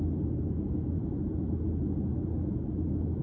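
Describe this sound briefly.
Steady low rumble of jet engines and rushing air heard inside the cabin of a Boeing 737 airliner climbing after takeoff.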